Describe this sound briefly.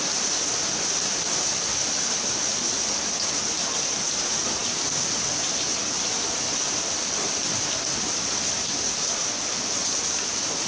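Steady rain falling: an even, continuous hiss with faint scattered drop ticks.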